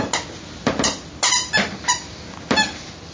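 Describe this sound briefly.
Squeaky plush dog toy squeaking as a puppy bites and plays with it: about nine short, high-pitched squeaks at an irregular pace.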